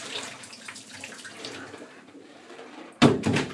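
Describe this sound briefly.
A bucket of ice water poured over a person's head in a tiled bathroom.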